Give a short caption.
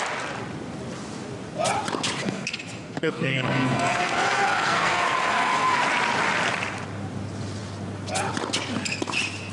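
Tennis match sounds.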